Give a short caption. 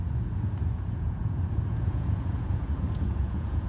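Outdoor park ambience.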